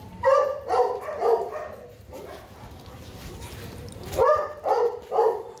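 Several small dogs barking in short yaps: a run of about four barks in the first second and a half, and another run of about three near the end.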